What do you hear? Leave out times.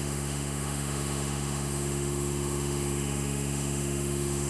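Portable tyre-inflator air compressor running steadily, pumping air into a car tyre through a hose on the valve. An even, unchanging hum.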